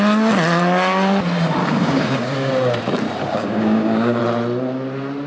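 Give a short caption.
Škoda Fabia rally car's turbocharged four-cylinder engine revving hard up through the gears, its pitch climbing and dropping sharply at each shift, over several passes joined by cuts, with some tyre squeal in the corners.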